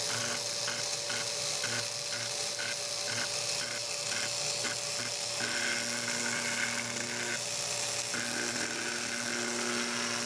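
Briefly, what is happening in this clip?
Engraving machine working a metal sheet, its needle point scratching lines: a steady whine over a constant high hiss.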